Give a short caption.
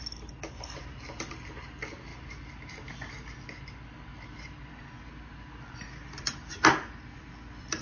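Small metal spoon knocking and clattering against a wooden table top: a few sharp knocks.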